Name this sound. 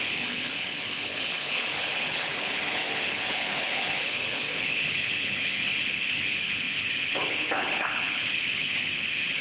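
cross-cut saw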